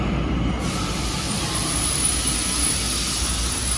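Tokyo Metro Ginza Line train pulling into an underground station platform: a steady rumble of wheels and motors, with a hiss coming in about a second in and a faint high whine over it.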